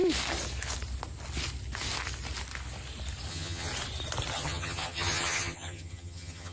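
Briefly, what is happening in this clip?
Footsteps and the rustle and crackle of someone pushing through dense ferns and undergrowth.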